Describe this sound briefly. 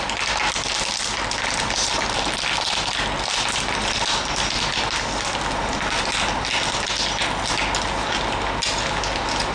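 Close-up crunching and chewing of crispy bánh xèo wrapped in fresh lettuce and herbs.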